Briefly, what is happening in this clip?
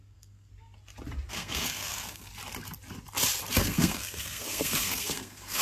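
Rustling and crinkling of packing paper and the clear protective plastic on the handles as a new tote bag is handled, with a few knocks.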